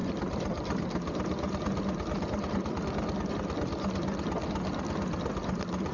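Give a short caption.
Steam traction engine running steadily on the move, with a rapid, even mechanical beat.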